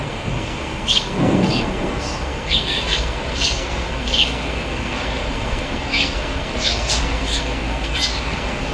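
Sparrows locked in a fight, giving short, sharp chirps, about a dozen scattered through, over a steady low rumble. A brief low rush about a second in is the loudest moment.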